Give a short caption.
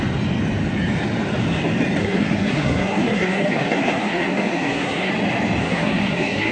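Double-stack intermodal freight train's container well cars rolling past close by: a steady rumble and clatter of wheels on the rails.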